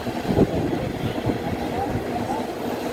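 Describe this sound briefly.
Outdoor crowd ambience: a steady low rumble of wind buffeting the phone's microphone, with faint voices of people nearby in the background and a faint steady hum.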